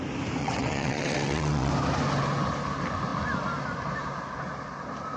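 A car passes close by. Its engine and tyre noise swells to a peak about two seconds in, then fades as it drives off up the road.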